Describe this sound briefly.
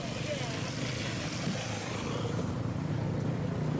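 Off-road enduro motorcycle engines running and revving, with voices among them.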